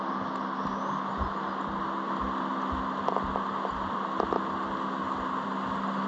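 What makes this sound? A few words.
creek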